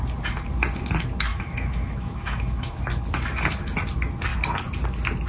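A cat chewing and eating food: a run of small, irregular clicks and smacks.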